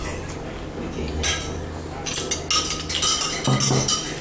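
Metal spoon clinking and scraping against a white bowl: a run of light clinks with a brief ring, between about two and four seconds in.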